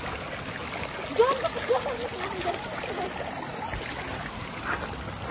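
Steady rushing outdoor noise from wind and the open river, with faint distant voices calling out briefly about a second in.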